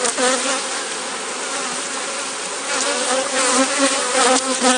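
Honeybees buzzing at an open hive: a steady hum with single bees swinging close past. Several short knocks and scrapes come in the second half as a hive tool pries the frames loose.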